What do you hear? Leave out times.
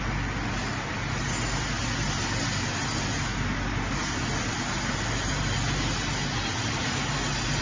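Shoe chiller machine running: a steady rushing noise over a low, even hum.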